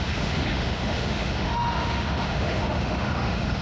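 Outdoor ambience: faint distant voices over a low, steady rumble, with one sharp click near the end.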